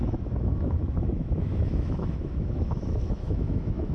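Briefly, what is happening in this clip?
Loud, steady wind rumble on the microphone of a moving camera, mixed with road noise.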